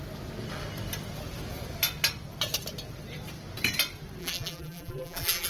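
Metal spatula clinking and scraping on a tawa griddle where bun kababs are being fried, in small clusters of sharp strikes about two seconds in, around four seconds and near the end, over a steady background hum.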